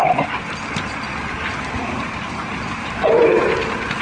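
A dog barking twice during excited play at a hose's water spray: a sharp bark right at the start and a longer one about three seconds in.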